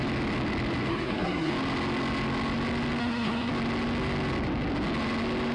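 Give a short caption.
Midwest Modified dirt-track race car's V8 engine heard from inside the car, loud and overdriven on the in-car microphone.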